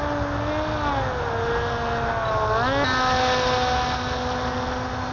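Electric motor and propeller of the Assassin RC flying wing whining faintly in flight. Its pitch sags, climbs sharply about two and a half seconds in, then holds steady.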